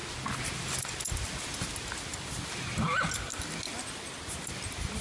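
A brief animal call about halfway through, rising in pitch, over faint scattered ticks.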